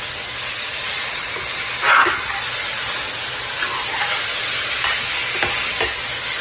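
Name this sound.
frying food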